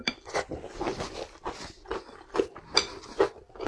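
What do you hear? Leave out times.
A person slurping noodles from a bowl of broth, with wet chewing and many short mouth clicks in between.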